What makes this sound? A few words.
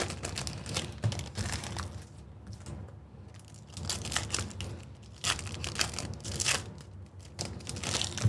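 card pack wrapper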